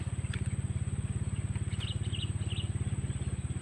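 A steady, low engine throb pulsing rapidly and evenly, with a thin continuous high whine over it and a few faint bird chirps about two seconds in.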